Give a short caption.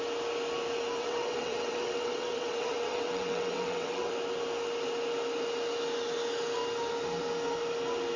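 Vacuum cleaner running with a steady hum as its nozzle sucks toner dirt out of a copier's drum unit.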